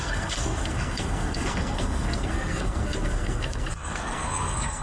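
Metal clicks and clinks from a socket wrench on the wheel nuts of a heavy truck, over a steady low rumble.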